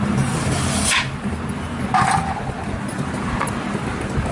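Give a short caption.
Kitchen knife cutting through raw taro on a wooden chopping board: irregular knocks of the blade on the board with scraping strokes between them.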